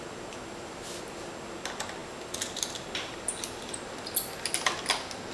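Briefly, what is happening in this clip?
Light clicks and taps of a small screwdriver and screws against a laptop's plastic case.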